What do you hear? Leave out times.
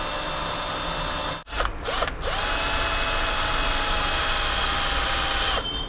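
Cordless drill motor whining steadily as its bit works into a flat metal bar held in a vise.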